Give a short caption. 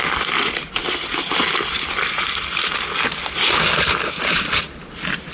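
Rustling and crinkling of a Dutch army bivy bag's fabric and camping gear being handled.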